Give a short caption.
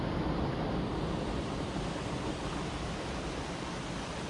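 Steady rush of a fast mountain stream spilling over a low concrete weir and through rapids.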